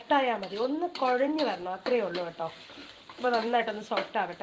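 Metal spatula scraping and stirring chopped onions around an iron kadai, with the onions sizzling as they fry in hot oil.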